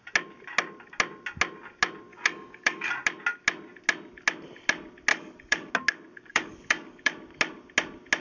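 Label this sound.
hammer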